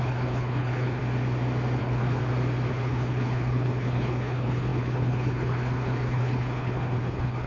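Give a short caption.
An engine running steadily at a constant speed, a continuous low drone.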